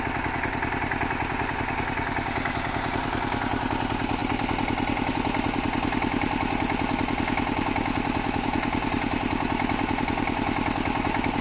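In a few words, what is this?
power tiller engine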